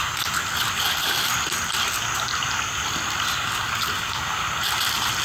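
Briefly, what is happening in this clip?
Nylon cast net being handled and its fish picked free: faint, scattered crackling and small clicks over a steady background hiss.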